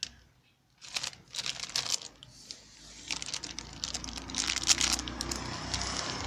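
Clear plastic bag holding a brake master cylinder repair kit crinkling as it is handled, with small sharp clicks; the crinkling grows denser and louder from about a second in.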